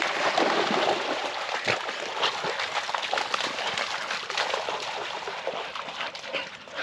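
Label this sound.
dog splashing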